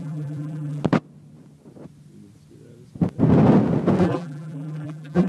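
Handling noise on the recording device's microphone: a sharp click about half a second in, a moment of dead silence, then a loud rumbling rub and a shorter knock near the end, over a steady low hum.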